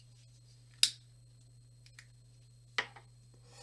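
Two sharp clicks about two seconds apart, with a fainter click between them, over a steady low hum.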